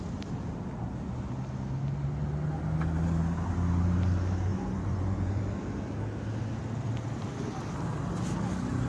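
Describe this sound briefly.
City road traffic: cars, trucks and motorcycles running past, with a steady rush of tyre and engine noise.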